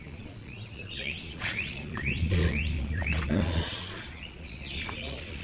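A songbird singing a faint run of quick rising notes, about three a second, over a low outdoor rumble, with a short noisy swish about one and a half seconds in.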